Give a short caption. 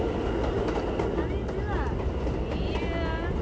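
Train running on the rails, heard from inside the car: a steady rumble and rattle.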